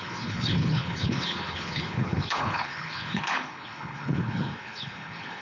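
Footsteps on a paved path, then a heavy wooden church door being opened, with two sharp clicks of its latch about two and a half and three and a half seconds in. Birds chirp in the background.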